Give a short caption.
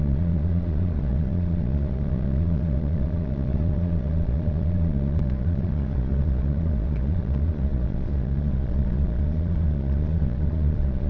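Steady cabin hum of a parked Embraer ERJ-170 airliner, heard from inside the cabin: a continuous rumble carrying a low tone and a higher steady whine.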